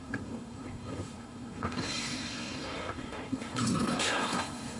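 Light clicks and taps from soldering-iron work on a small metal-cased circuit module, then a soft hiss, and about four seconds in a short burst of clinking clatter as an arm reaches across close to the microphone.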